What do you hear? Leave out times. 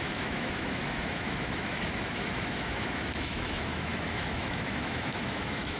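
Steady rain falling.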